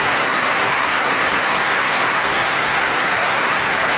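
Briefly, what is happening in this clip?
Concert audience applause, breaking out at once and holding steady.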